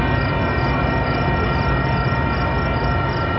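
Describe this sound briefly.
Metra diesel commuter train pulling away from the station: a steady low rumble with a constant high whine over it.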